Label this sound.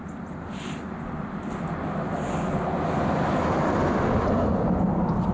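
vehicle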